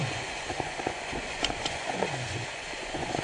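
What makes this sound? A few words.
rapids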